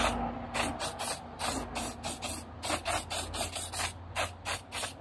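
A cloth wiped briskly back and forth over a scooter's plastic bodywork, a steady run of short hissing strokes, about four a second.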